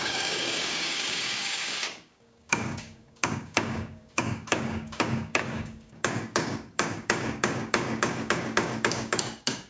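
About two seconds of steady power-tool noise, then a hammer driving a brass punch against steel, about three sharp strikes a second, each with a brief metallic ring.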